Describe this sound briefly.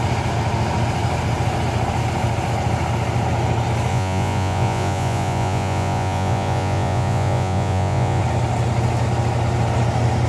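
Motorised drum-type paddy thresher running steadily with a low engine hum and a loud rushing clatter as rice sheaves are fed into its spinning drum.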